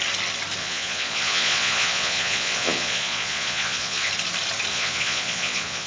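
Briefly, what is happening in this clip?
Hot oil sizzling steadily as coated nendran bananas deep-fry in a pan, with a few light knocks of a steel slotted spoon against the pan as they are turned.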